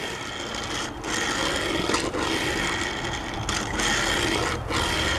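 Plastic glow-in-the-dark wheels of a Hot Wheels Speedbox die-cast toy van rolling on a flat surface as it is pushed back and forth by hand: a steady rolling rasp broken by short pauses about every second.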